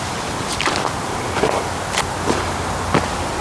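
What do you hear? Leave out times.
Footsteps on dry, cracked mud and gravel.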